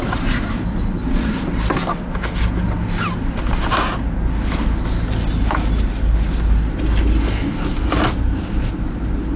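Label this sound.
car seat base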